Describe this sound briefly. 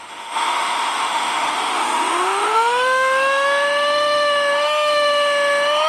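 3D-printed air raid siren spun by a compressed-air turbine at 100 PSI. With a rush of air.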